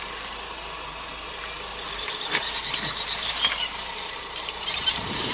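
Steady high-pitched buzzing of insects in the bush, with a bird calling a quick run of repeated notes about halfway through that drops in pitch at the end, and a shorter burst of notes a second later.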